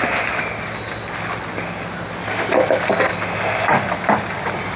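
Paper burger wrapper rustling as it is unfolded, with a few sharp crinkles about three and four seconds in.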